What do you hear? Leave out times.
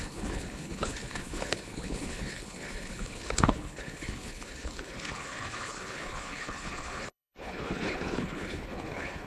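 Electric mountain bike rolling over a leaf-covered dirt trail.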